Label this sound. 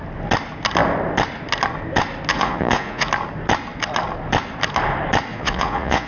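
paintball marker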